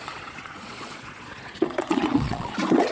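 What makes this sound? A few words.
water sloshing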